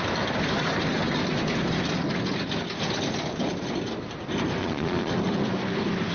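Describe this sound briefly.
A Mahindra 265 DI tractor's diesel engine running as it wades through floodwater, mixed with floodwater rushing and splashing across the road.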